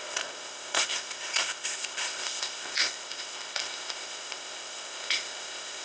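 Fingernails picking at the edge of a paper sticker to lift it off its backing: a scatter of short, sharp clicks, the loudest about two and a half seconds in.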